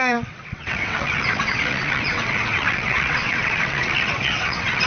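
Chickens clucking, many at once: a steady, busy chatter that sets in about a second in.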